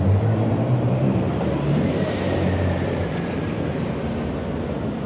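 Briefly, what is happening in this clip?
Road vehicle engine running with a low steady drone.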